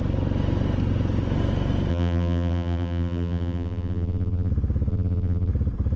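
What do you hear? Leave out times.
Four-wheeler ATV engine running at a steady speed while riding.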